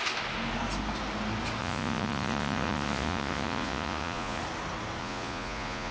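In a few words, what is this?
pet crate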